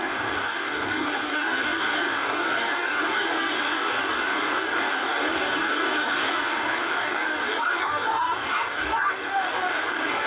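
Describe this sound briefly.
Steady wash of waves on a beach.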